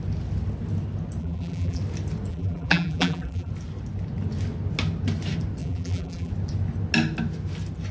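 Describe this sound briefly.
Wooden chopsticks mixing sliced meat on a plate, with scattered sharp clicks as they tap the plate, over a steady low hum.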